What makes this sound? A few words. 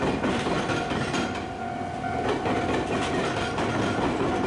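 train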